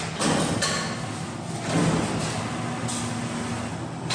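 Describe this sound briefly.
Transformer lamination cutting machine running, with sharp strokes of its shear and punching units cutting the steel strip.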